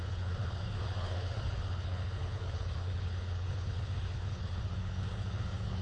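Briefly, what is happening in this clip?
Rotax 503 two-cylinder two-stroke engine on an ultralight trike running at a steady cruise setting, its pusher propeller turning, with rushing airflow in flight.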